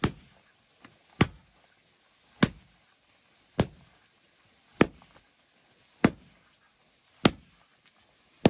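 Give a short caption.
A hand-held wooden pole rammed down again and again onto loose soil to tamp it firm.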